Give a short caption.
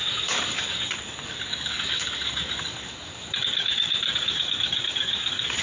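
Insects chirring.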